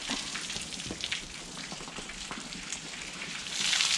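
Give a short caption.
Rain pattering and water dripping onto a boat's tarpaulin cover, with scattered single drips.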